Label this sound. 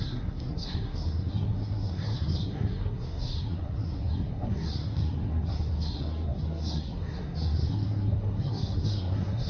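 birds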